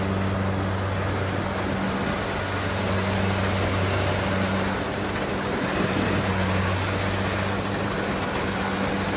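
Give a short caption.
Rice combine harvester at work cutting and threshing.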